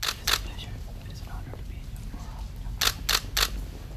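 Camera shutter clicks: two quick ones near the start and a run of three about three seconds in, over a faint murmur of voices.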